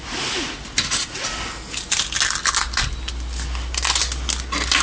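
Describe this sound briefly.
Plastic wrapping around a CNC spindle crinkling and rustling in irregular bursts as it is handled and pulled off.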